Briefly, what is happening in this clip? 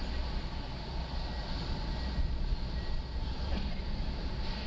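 Komatsu hydraulic excavator's diesel engine running with a steady low rumble as it works demolition debris.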